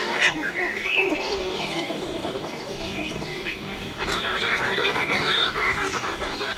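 Rockhopper penguin colony calling: many birds at once giving harsh, rapidly pulsed calls that overlap. The calls are densest at the start and again about four to five seconds in.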